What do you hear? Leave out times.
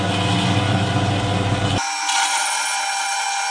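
Horizontal metal-cutting bandsaw running steadily with its blade on a steel flat bar, a deep motor hum under a higher whine.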